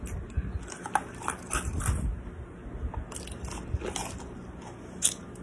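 Ice being crunched and chewed in the mouth close to the microphone, in a few bursts of sharp cracks, thinning out to a single crack near the end.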